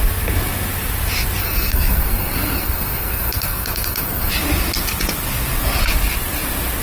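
Scattered key taps on a laptop keyboard: a single tap about two seconds in, a quick run of several taps around three and a half to four seconds, and a few more single taps after.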